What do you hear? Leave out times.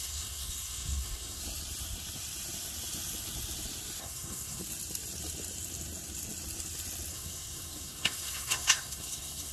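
Steak sizzling on the grates of a gas grill: a steady crackling hiss, with a few sharp clicks scattered through it.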